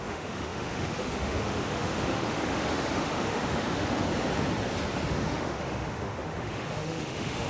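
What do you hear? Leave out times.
Sea waves washing on the shore below, a steady, even rush of surf mixed with some wind.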